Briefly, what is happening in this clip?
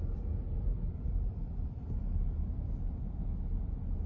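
Steady low rumble of a moving car heard from inside the cabin: tyre and road noise with engine hum, holding even throughout.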